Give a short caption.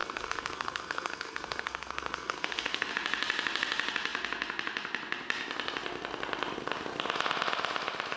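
Dense, rapid crackling, a stream of tiny clicks across a wide range.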